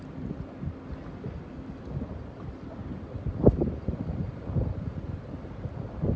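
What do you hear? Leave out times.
Wind buffeting the microphone in irregular gusts, heard as an uneven low rumble.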